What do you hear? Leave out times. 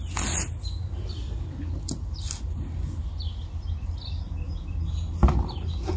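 Scattered knocks and clicks from a plastic milk jug and potting soil being handled.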